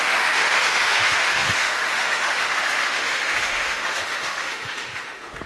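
Large audience applauding in an auditorium, the clapping fading away over the last few seconds.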